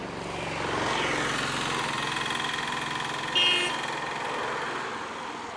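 A motor vehicle passing close by on the road, its engine and tyre noise swelling and its pitch falling as it goes past. A short horn beep about halfway through is the loudest sound.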